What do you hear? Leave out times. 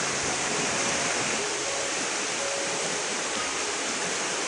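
Fast-flowing, swollen river rushing over rapids: a steady, even sound of water.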